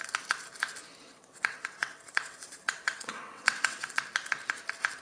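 Nessie rake scrubbing across the pin tumblers of a Squire No. 39 padlock under tension: rapid metallic clicks, about five a second, with a couple of brief pauses, the lock not yet giving.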